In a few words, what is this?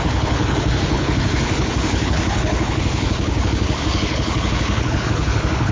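motorcycle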